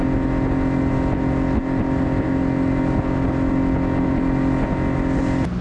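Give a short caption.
Motorboat engine running steadily at speed.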